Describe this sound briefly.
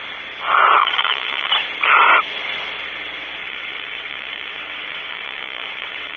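Barn owl giving short screeches.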